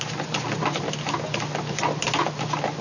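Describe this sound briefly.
Screwdriver tightening a hose clamp on a rubber intake hose.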